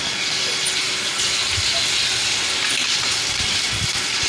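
Water spraying from a garden hose onto a concrete floor, a steady hiss of spray and splashing as the floor is washed of cement and sand.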